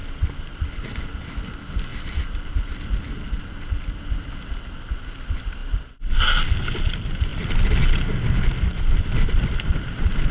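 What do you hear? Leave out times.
Wind buffeting an action camera's microphone as a Giant Trance mountain bike rolls along, with rumble and rattle from the tyres and bike over road and dirt track.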